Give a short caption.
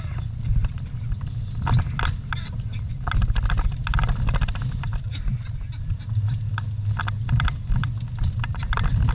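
Vehicle driving over a rough dirt road, heard from inside the cab: a steady low rumble with frequent knocks and rattles as it goes over bumps.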